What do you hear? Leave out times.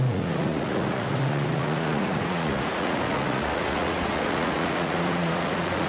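Whitewater rapids rushing loudly and steadily.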